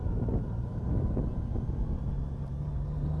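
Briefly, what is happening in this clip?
Touring motorcycle's engine running under way.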